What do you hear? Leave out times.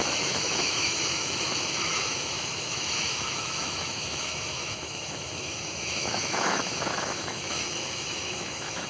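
Freight train wagons rolling past on the track: a steady noise of steel wheels on rails, with a few faint, brief squeals.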